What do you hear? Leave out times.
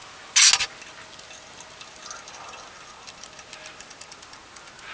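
Masking tape being cut with scissors and torn while it is laid along a vise body: a few scattered short, sharp snips and rips.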